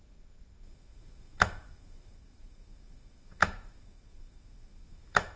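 A wall light switch clicking three times, about two seconds apart, over a quiet room hiss.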